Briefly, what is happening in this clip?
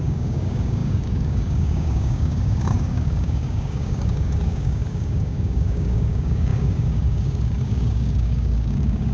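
A procession of cruiser and touring motorcycles riding slowly past one after another, their engines making a steady, loud low-pitched sound that carries on without a break.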